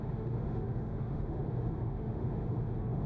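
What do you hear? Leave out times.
Car driving at highway speed: a steady low rumble of tyre, road and engine noise.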